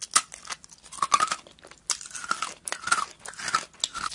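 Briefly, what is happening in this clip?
Close-miked eating of sugar-coated rainbow jelly candy discs: repeated crunchy bites and chewing, the sugar crust crackling.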